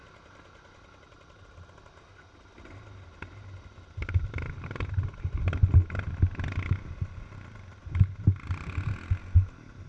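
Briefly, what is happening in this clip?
Dirt bike engines running as a group of trail bikes moves off and rides along a dirt track.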